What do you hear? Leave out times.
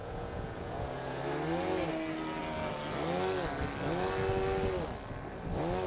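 ASP 61 four-stroke glow engine of an RC Spacewalker II model plane in flight, a steady drone.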